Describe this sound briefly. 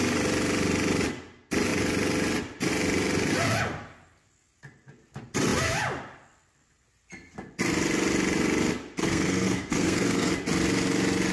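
Air tool running Torx bolts out of the cam cap on a Subaru EJ25 cylinder head, in about a dozen short rattling bursts. Each burst winds down as the trigger is let go. The tool is about ten years old, and the mechanic says it is getting a little old and has seen better days.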